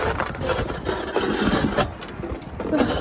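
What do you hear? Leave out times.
Gloved hand scraping and crunching into hard, icy snow crust, in an irregular run of gritty scrapes with a low rumble underneath.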